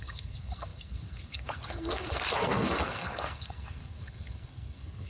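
A splash and rush of water in a shallow canal as a person goes into the water, swelling up about two seconds in and dying away over a second and a half, with a brief voice at its start. A low rumble of wind on the microphone runs underneath.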